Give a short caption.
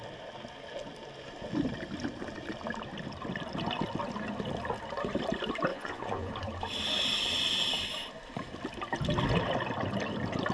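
Scuba diver breathing through a regulator underwater.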